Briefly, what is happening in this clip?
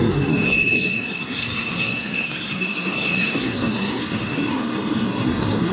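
Freight train's cars (tank cars, a boxcar and centerbeam flatcars) rolling past over a steady rumble, their steel wheels squealing in high thin tones that come and go.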